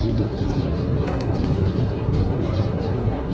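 Small birds chirping repeatedly in short, high, falling notes, over the low rumble of an open-sided shuttle cart rolling over cobblestones.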